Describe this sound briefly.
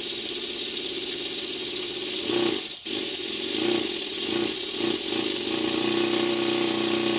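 Cheddar Models Puffin twin-cylinder model steam engine running on steam: a steady hiss of steam with a light mechanical rattle.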